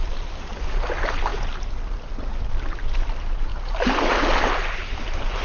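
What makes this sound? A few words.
sea waves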